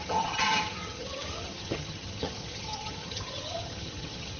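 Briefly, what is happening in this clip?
Onions and spices frying gently in oil in an aluminium kadai, with a soft, steady sizzle.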